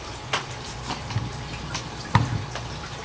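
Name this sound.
water drips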